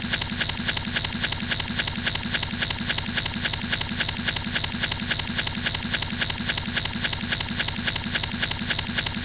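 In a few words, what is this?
audio loop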